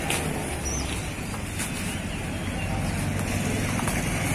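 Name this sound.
motorcycle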